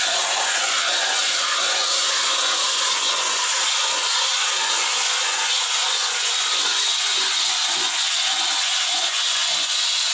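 Aerosol can of Gillette shaving foam spraying in one long, steady hiss that cuts off suddenly near the end.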